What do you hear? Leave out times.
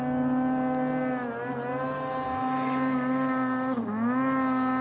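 Big-bore two-stroke snowmobile engine on a Ski-Doo XM sled revving hard.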